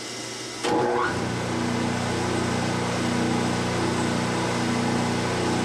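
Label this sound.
injection pump test stand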